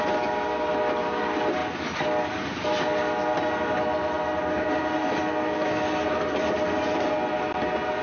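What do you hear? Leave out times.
A train horn sounding long held blasts.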